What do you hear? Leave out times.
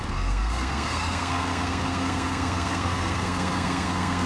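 Heavy diesel engine of earthmoving machinery running steadily.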